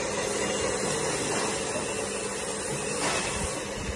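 Handheld laser welder at work on sheet steel: a steady hiss from the welding gun, with a brief louder rush about three seconds in.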